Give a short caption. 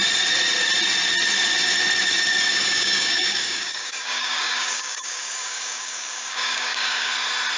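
Bandsaw running and cutting through a block of pine, a steady whine with the rasp of the blade in the wood.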